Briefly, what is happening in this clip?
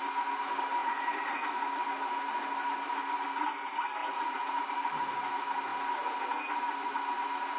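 Old MakerBot 3D printer at work, its stepper motors whirring and buzzing steadily with a constant high whine, heard as a playback recording.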